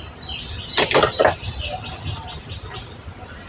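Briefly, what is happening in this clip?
Birds chirping in quick series of short high notes, with scattered sharp clicks and taps from hand tools being handled.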